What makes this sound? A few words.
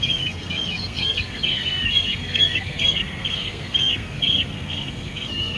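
bird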